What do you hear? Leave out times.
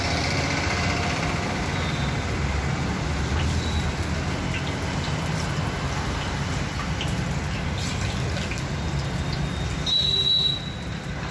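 Steady street traffic noise with several short vehicle horn honks.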